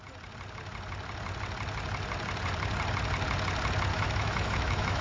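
Fordson Super Dexta tractor's three-cylinder diesel engine running with an even, rapid ticking over a low rumble, fading in from quiet over the first few seconds.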